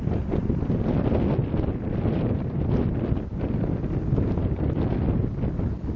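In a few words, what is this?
wind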